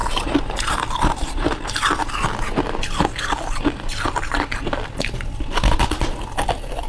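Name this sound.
ice chewing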